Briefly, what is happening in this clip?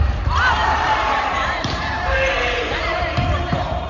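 A volleyball rally in a large, echoing gymnasium: repeated sharp hits of the ball and its bounces on the court, with players shouting calls to each other.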